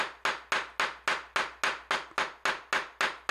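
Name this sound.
hammer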